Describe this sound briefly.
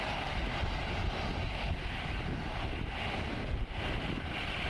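Boeing 737-500 airliner's CFM56-3 turbofan engines running steadily at low taxi thrust as the jet taxis and lines up on the runway: an even jet rush with a low rumble, no spool-up.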